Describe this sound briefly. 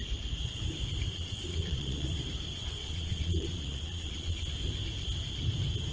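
A steady chorus of crickets: a continuous high-pitched trilling that does not change, over a low, uneven rumbling noise.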